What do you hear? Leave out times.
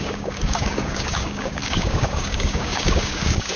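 Water rushing and splashing against a sea kayak's hull and deck as it surfs through a wave, with irregular splashes from the paddle and wind buffeting the microphone.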